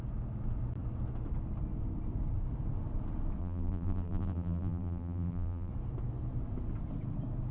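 Box truck's engine running steadily under road noise, heard from inside the cab while driving; the engine's pitch shifts a little about halfway through. A short hiss comes just after the start.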